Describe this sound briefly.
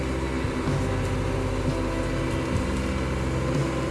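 The diesel engine of a John Deere 850 crawler dozer runs steadily as the machine works through logging slash.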